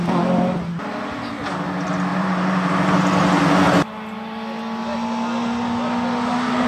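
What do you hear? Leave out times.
Race car engines at full throttle as hillclimb cars drive past one after another, in several separate passes cut together. Each engine note grows louder as the car approaches, and the note falls in pitch as a car goes by.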